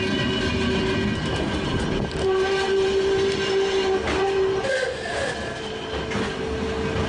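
Volk's Electric Railway car running on its track, with a steady whine over a low rumble and the odd sharp click of the wheels crossing rail joints and points.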